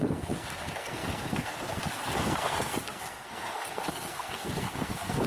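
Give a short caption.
Wind buffeting the microphone in uneven gusts, over small waves washing against a rocky riprap bank.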